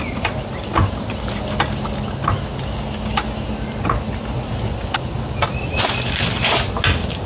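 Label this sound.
floor jack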